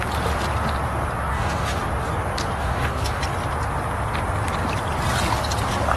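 Water lightly sloshing and dripping as long water lily stems are pulled up out of a pond by hand beside a small boat, with faint scattered ticks over a steady low background noise.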